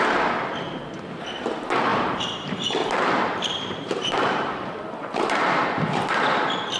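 Squash rally: sharp hits of the ball on rackets and court walls, about one a second, each ringing on in the large hall, with short high squeaks from players' shoes on the court floor.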